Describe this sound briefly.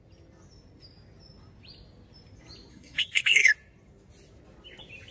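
Red-whiskered bulbul singing.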